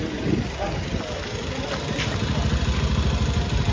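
Street ambience: a vehicle engine running nearby as a steady low rumble, with voices briefly at the start and a faint tick about two seconds in.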